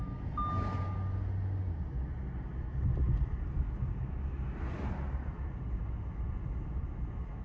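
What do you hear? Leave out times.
An Audi A4's 2.0 TFSI four-cylinder engine heard from inside the cabin while driving.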